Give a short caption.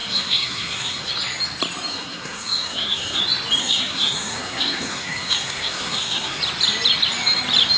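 Many small songbirds chirping and twittering in a rapid, continuous chorus of short high notes, over a steady background hiss.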